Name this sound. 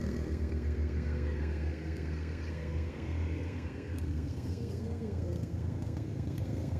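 vehicle engine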